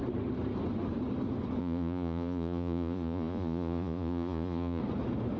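410 sprint car V8 engines running steadily at low revs, a constant low engine drone with no revving.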